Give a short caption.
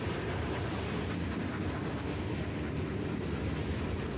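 Freight cars of a long CSX freight train rolling past at speed: a steady, loud rumble of steel wheels on rail with clickety-clack over the rail joints.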